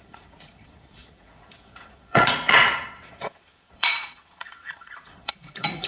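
Dishes clinking. A dish is set down with a loud, ringing clink about two seconds in, then a few lighter clinks of utensils against dishware follow near the end.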